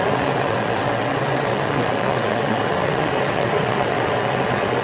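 Steady whir and low hum of a Seoul Metro 2000-series subway car's ventilation and onboard equipment while the train stands at a station, with no wheel or track noise.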